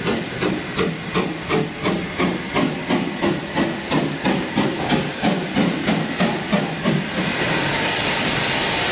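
Ivatt Class 2 tank steam locomotive working slowly into the station with a goods train, its chimney exhaust beating evenly at about three beats a second. About seven seconds in, the beats stop and a steady hiss takes over as the engine draws close.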